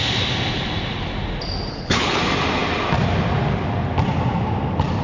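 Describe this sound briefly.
A basketball being dribbled hard on a concrete court in a run of sharp repeated bounces, with short high squeaks from sneakers as the players cut and change direction.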